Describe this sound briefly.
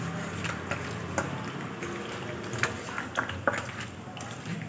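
Raw chicken lollipops being mixed by hand in a marinade in a steel bowl: faint wet squelches with scattered small clicks.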